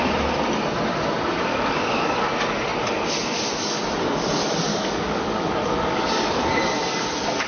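Plywood-line log conveyor running: a chain conveyor clattering steadily as it carries a log, over a steady machine hum, with a few short bursts of hiss about halfway through.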